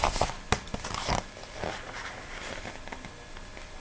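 Paper rustling and crackling as a thin paperback picture book is turned and handled, busiest in the first second and a half, then a few fainter rustles.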